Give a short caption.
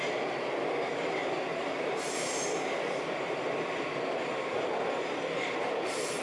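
Budapest Metro Line M4 train (Alstom Metropolis) running at speed through the tunnel, heard from inside the car: a steady rumbling roar.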